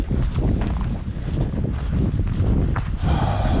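A hiker's footsteps and trekking-pole taps on dry dirt and leaf litter, a string of short irregular crunches and clicks over a low rumble of wind on the microphone.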